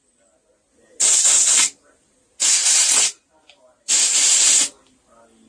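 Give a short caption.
Compressed-air blow gun firing four short hissing blasts through a small fuel tap, blowing out its partly clogged passages.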